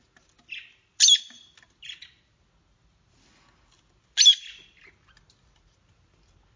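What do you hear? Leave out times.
Peach-faced lovebirds calling.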